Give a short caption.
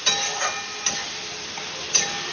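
Metal spatula scraping around a metal kadai as thick masala with crushed fried fish head is stirred, over a steady sizzle.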